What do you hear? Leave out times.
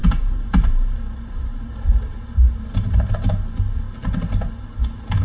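Typing on a computer keyboard: irregular runs of keystrokes with short pauses, some keys struck harder than others.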